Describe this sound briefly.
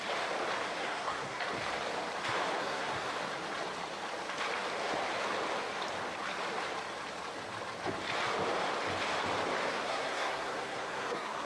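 Pool water sloshing and splashing as a polar bear wrestles a floating blue plastic tank.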